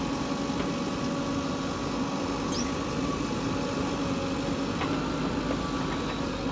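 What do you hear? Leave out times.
JCB 3DX backhoe loader's diesel engine running at a steady pitch while the backhoe digs and loads soil.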